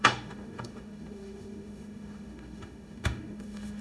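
Top frame of a custom mechanical keyboard being fitted onto its case by hand, with two sharp clicks as it seats, one just after the start and one near the end.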